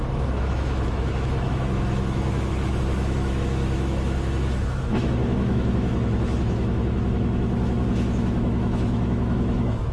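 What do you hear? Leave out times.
Kenworth T800's Caterpillar C15 diesel engine droning steadily inside the cab at highway speed, its note stepping up or down a few times as the revs change.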